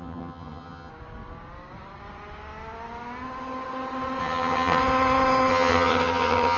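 Small 34cc two-stroke gas engine of a 1/5-scale FG Modellsport Evo RC car revving up over about two seconds, then holding at one steady pitch instead of climbing further, with a slight dip near the end. This is the fault being shown: past half throttle the engine goes flat and gives only about half its power.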